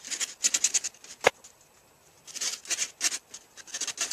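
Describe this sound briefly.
Coping saw cutting through the plastic shell of a Sphero 2.0 robot ball along its seam, in quick back-and-forth strokes.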